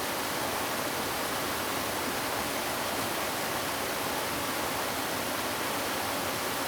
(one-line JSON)
{"title": "五峰旗瀑布, 礁溪鄉大忠村, Yilan County - Waterfalls and rivers", "date": "2016-12-07 09:35:00", "description": "Waterfalls and rivers\nZoom H2n MS+ XY", "latitude": "24.83", "longitude": "121.75", "altitude": "145", "timezone": "GMT+1"}